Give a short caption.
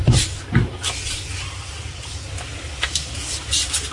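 Rubber stamp tapped in quick succession on an ink pad and card on a tabletop.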